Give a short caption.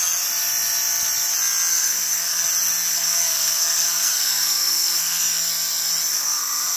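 Compressed air blasting from an air filter cleaning wand inside a large cylindrical hay grinder air filter, a loud, steady, high hiss as the air drives dust out through the filter.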